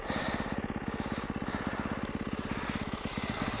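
Snow bike's dirt-bike engine idling steadily, a fast even run of low firing pulses.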